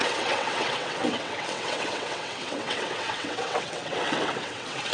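African elephants splashing and sloshing water as they wallow in a muddy waterhole: an uneven wash of small splashes, with a sharper click near the end.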